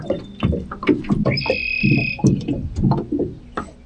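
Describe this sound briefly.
Small waves slapping against an aluminum boat hull, making irregular hollow knocks and thumps.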